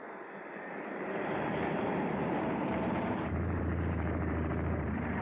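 Military vehicle engines running with a rattle, building up over the first two seconds; about three and a half seconds in the sound changes abruptly to a deeper, steady engine rumble.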